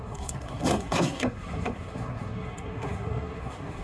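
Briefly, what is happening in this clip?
Plastic wiring connectors being handled and slid into a new Dorman 923-012 taillight junction block.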